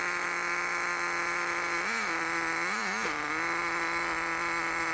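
Small nitro engine of a Thunder Tiger Tomahawk BX RC buggy running at a steady idle with a high buzzing note, blipped up in pitch briefly about two seconds in and again twice around three seconds in.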